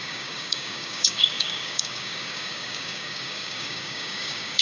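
A few faint, scattered keystrokes on a computer keyboard, about six short clicks, most in the first two seconds and one near the end.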